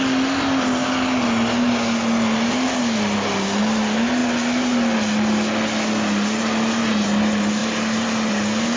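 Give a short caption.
International 1066 Light Pro Stock pulling tractor's turbocharged diesel engine held at full throttle while pulling the weight-transfer sled. It is a loud, steady drone that wavers slightly in pitch.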